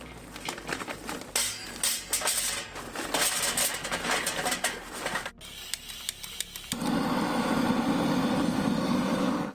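Irregular clattering and knocking for about six seconds, then a few sharp clicks and a handheld gas torch burning with a steady loud hiss for about three seconds, cutting off abruptly near the end, as it lights the charcoal chimney starter.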